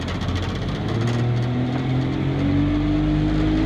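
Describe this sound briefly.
Boat engine on a flat-bottom boat running steadily under way.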